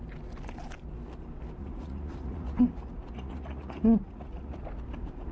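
Close-up chewing and crunching of a lettuce wrap filled with pork belly and mushrooms, with two short hums in the middle. Near the end comes a crisp bite into a raw green chili pepper.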